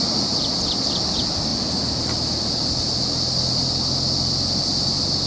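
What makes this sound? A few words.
insects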